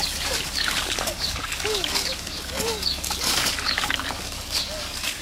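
Short animal calls scattered throughout, some high and chirping, some lower and arched, over faint splashing of water and mud as a muddy pond is bailed out with a bucket.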